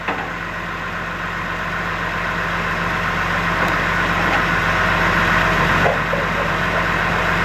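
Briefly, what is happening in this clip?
Flatbed tow truck's engine idling.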